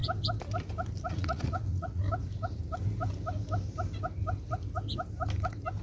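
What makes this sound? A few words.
bird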